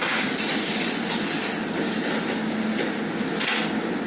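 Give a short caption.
Steady background hiss, with a few brief scrapes of a marker writing on a whiteboard.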